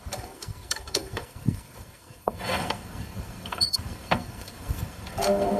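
Wood lathe being set up: scattered small metal clicks and knocks as the chuck and tailstock are tightened on the workpiece. Near the end the lathe motor starts and runs steadily.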